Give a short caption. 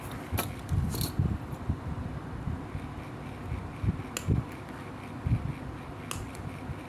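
Scissors snipping now and then at a fabric bag lining and its threads, amid scattered clicks, scrapes and rustles of hands handling a crocheted bag.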